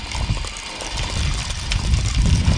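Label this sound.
wind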